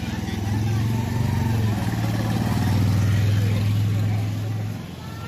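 A motorcycle engine running close by at a steady pitch, stopping abruptly about four and a half seconds in.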